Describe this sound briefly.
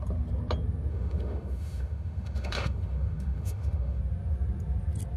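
Scattered light clicks and knocks of tableware being handled, as a small ceramic plate, a red bowl and chopsticks are moved and stacked on a tray table.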